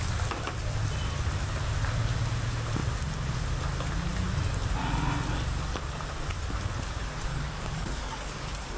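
Steady rain falling, with a continuous low rumble underneath.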